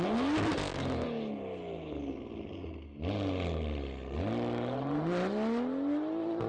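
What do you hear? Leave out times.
BMW F87 M2's turbocharged straight-six through an Armytrix straight-pipe valvetronic exhaust. It accelerates hard with two upshifts and fades into the distance.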